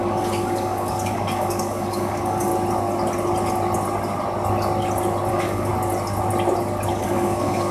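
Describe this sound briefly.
Aquarium water trickling, with many small irregular drips and splashes over a steady low hum of running equipment.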